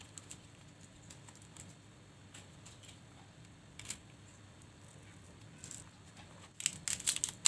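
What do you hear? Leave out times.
Banana leaf crinkling and rustling in the hands as it is folded around a filled parcel and pinned with a thin stick.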